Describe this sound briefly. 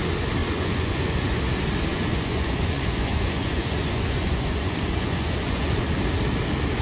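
The Upper Falls of Tahquamenon Falls, a wide waterfall, pouring over its ledge in a deep, steady rush of water.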